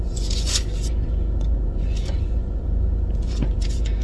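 Steady low hum in a car cabin, with a short rustling scrape of handling about half a second in and a few faint clicks later.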